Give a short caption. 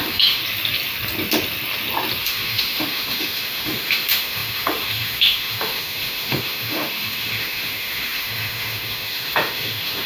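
Garlic chickpea-flour fritters frying in shallow oil in a cavity pan: a steady sizzle with scattered sharp clicks and pops as a metal spoon turns them in their cups.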